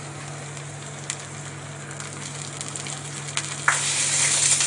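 Hot ghee and fried cashews and almonds sizzling as they are poured from a small pan onto rice kheer, with a few faint clicks over a steady low hum. The hiss grows louder about two-thirds of the way in.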